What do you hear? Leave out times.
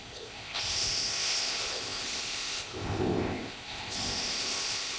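Rug-cleaning spray wand going over a rug in repeated passes.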